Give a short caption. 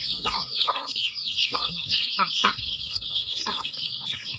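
Chickens in a poultry yard.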